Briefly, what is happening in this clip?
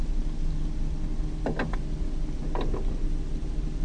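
Small boat outboard motor running steadily at trolling speed, a low even hum.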